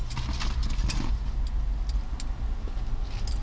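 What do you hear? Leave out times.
Handling noises inside a parked car.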